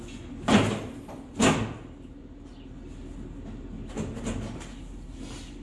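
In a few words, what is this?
tractor hood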